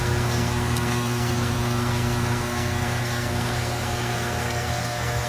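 Steady low machine hum of room equipment, an even drone with a few held tones and no changes.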